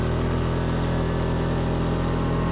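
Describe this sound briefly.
Suzuki KingQuad 400 ASI ATV's single-cylinder engine running under way.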